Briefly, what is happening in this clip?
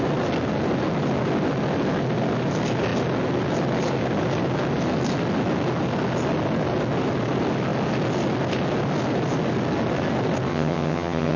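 Steady cabin noise of an airliner in flight, heard from inside the cabin: engine and airflow noise, unchanging throughout.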